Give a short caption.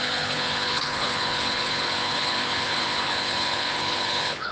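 Cold start of an International Harvester 345 V8 with FiTech throttle-body fuel injection.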